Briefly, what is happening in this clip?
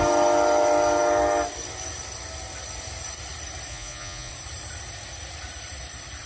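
Amtrak Pacific Surfliner bilevel passenger cars rolling past close by.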